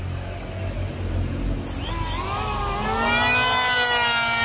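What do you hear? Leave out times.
Electric hand planer shaving a wide glued-up wooden panel, its motor pitch sagging and recovering as the blades bite into the wood.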